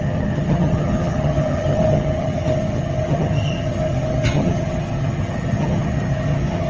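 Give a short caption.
Nankai 8300 series electric train running, heard from inside the front of the train: a steady low rumble with a motor whine that rises slowly in pitch as it gathers speed.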